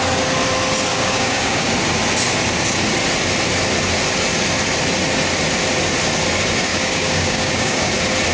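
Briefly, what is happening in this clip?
Loud ventilation fan of a Maspero traction inclined-elevator car running steadily, mixed with a few steady hum tones.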